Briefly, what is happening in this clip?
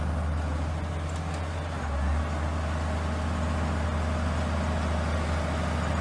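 Old Komatsu crawler bulldozer's diesel engine running steadily as it works, a low, even drone throughout.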